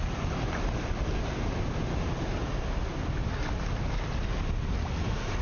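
Wind buffeting the microphone, a steady low rumble, over small waves washing up on a sandy beach.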